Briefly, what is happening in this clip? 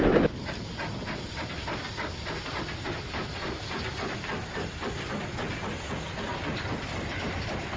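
OO gauge model trains running on a layout: the wheels clatter and click over the rail joints in a steady rattle.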